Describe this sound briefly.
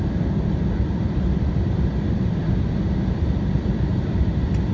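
Steady cabin noise inside an Embraer 175 airliner on its descent: a low rumble of airflow and its two GE CF34-8E turbofan engines, with a faint steady whine above it.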